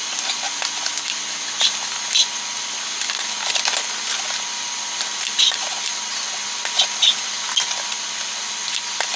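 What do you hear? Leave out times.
Soldering iron tip being jabbed and wiped in a brass-wool tip cleaner: faint, irregular crunchy clicks and scratches.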